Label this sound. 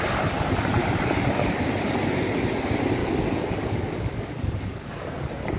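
sea waves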